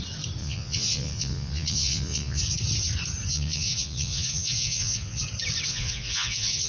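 Birds chirping, many short high chirps in quick succession, over a steady low rumble.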